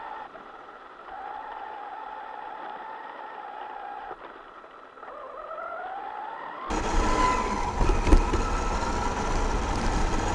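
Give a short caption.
Traxxas X-Maxx RC monster truck's brushless electric motor and drivetrain whining, the pitch rising and falling with the throttle, over the rumble of the tyres through grass, heard from the truck's onboard camera.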